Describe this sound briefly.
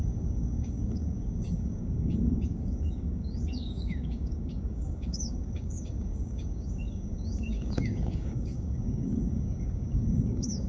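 Evening insect chorus: one insect trilling a steady high note.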